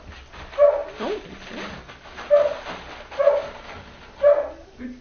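Dog giving five short, soft calls, about one a second.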